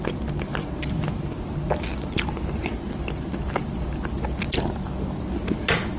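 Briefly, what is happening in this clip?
A person chewing and eating close to a microphone: irregular mouth clicks and smacks.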